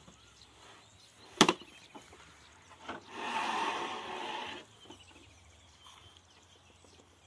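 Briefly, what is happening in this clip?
Corrugated fibre-cement roof sheets being handled.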